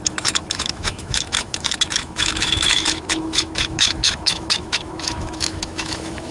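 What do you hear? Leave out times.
Metal parts of a multi-rod fishing rod holder frame clicking, rattling and scraping together as it is assembled: quick irregular runs of light metallic clicks.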